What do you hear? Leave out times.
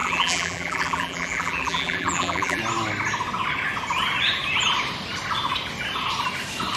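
Many small birds chirping and calling at once: a dense, overlapping chorus of short chirps that goes on without a break.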